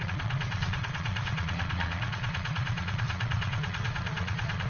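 A two-wheel walking tractor's engine idling steadily with a fast, even beat.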